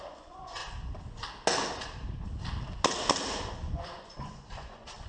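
Movement noise from an airsoft player: rustling gear and thuds, with a few sharp snaps or knocks, one at about one and a half seconds in and two close together about three seconds in.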